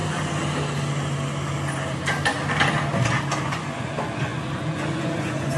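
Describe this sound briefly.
Hitachi hydraulic excavator's diesel engine running at a steady pitch.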